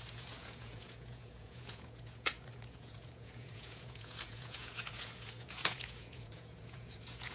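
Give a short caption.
Clear plastic wrapping crinkling and rustling as it is pulled off a new handbag's chain strap.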